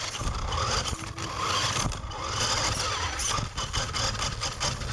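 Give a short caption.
Traxxas E-Revo VXL RC truck's brushless electric motor whining up and down in repeated surges of throttle, with loud rushing noise, heard from a camera mounted on the truck.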